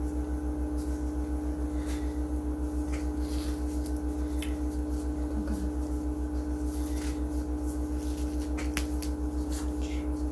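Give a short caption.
A steady electrical machine hum with a fast, even pulse, under light rustling and scattered small clicks of gloved hands handling gauze and dressing wrappings.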